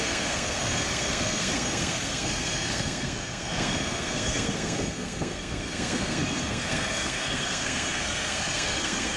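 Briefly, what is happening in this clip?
Boeing 757-200 airliner's two Pratt & Whitney PW2000-series turbofans running through the rollout after landing: a steady jet rush with a faint high whine, some tones slowly gliding in pitch.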